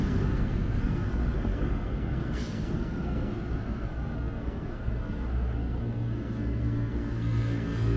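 A heavy engine running with a steady low hum, and a short sharp hiss about two seconds in.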